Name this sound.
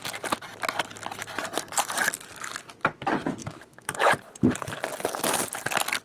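plastic wrap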